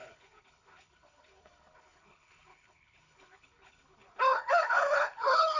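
A rooster crows once, loud, about two seconds long near the end, its call falling in pitch at the close.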